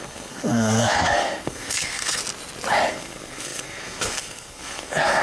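A person digging, breathing hard with a short effortful grunt about half a second in, further heavy breaths, and a few sharp knocks and scrapes in between.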